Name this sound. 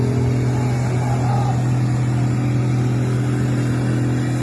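tank engine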